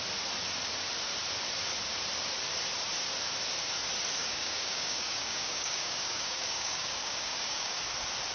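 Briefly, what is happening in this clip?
Outdoor insect chorus.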